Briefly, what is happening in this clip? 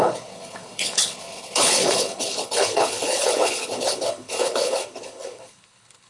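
A spoon stirring soya chunks in gravy in a metal kadhai, scraping and clinking against the pan, preceded by a few light knocks.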